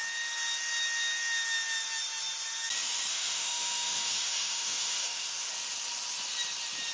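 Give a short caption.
Electric plunge router running at full speed, a steady high whine, with the hiss of the bit cutting a groove along a wooden board.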